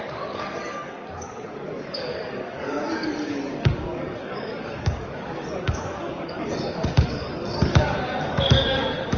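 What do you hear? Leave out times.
Volleyballs being hit and bouncing on a hardwood gym floor: irregular sharp smacks that echo around a large gymnasium, amid players' voices and chatter.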